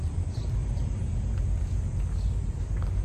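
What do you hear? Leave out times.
Outdoor ambience: a steady low rumble with scattered short, high chirps of small birds.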